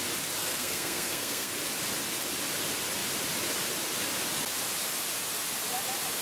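Steady rush of a rainforest stream and waterfall, with faint voices underneath.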